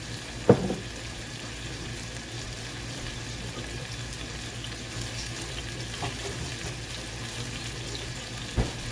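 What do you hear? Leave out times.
Pre-minced garlic frying in hot olive oil in a nonstick skillet, a steady sizzle. A spoon clicks and taps against the pan as more garlic goes in, with a couple of sharp single knocks later on.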